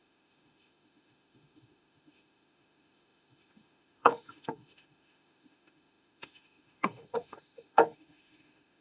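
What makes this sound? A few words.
knocks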